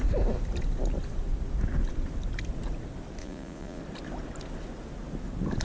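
A low rumble through the first half, then, near the end, a hooked fish splashing at the surface as it is pulled alongside the boat.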